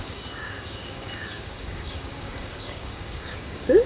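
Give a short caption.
Small birds chirping outdoors: many short, faint, high chirps that fall in pitch.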